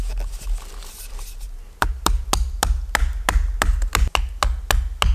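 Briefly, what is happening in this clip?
Wooden pieces being handled and knocked together.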